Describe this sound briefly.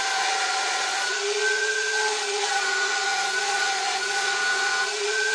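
Wooden chair parts knock together as they are set down on a bench.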